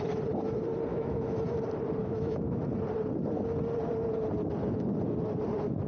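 Suspension electric unicycle's hub motor whining in one steady tone that wavers slightly in pitch while cruising, with wind rushing over the microphone.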